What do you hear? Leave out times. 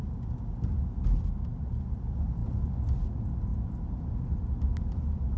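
Road and engine noise inside a moving car's cabin: a steady low rumble with scattered faint clicks.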